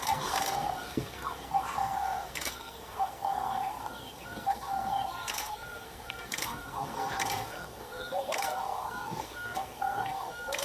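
Birds calling in the bush: one repeats a short note about three times a second while other warbling calls come and go. Irregular sharp clicks cut through now and then.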